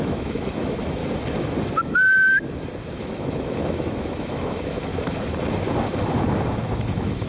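Steady rush of a dog sled gliding over packed snow, with wind on the microphone. About one and a half seconds in, a loud whistle: a quick chirp, then a held note of about half a second that rises slightly.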